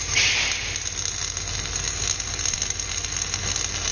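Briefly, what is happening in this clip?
Welding arc from a travelling welding carriage laying a fillet weld, with a steady, unbroken crackle and hiss and a few brief clicks.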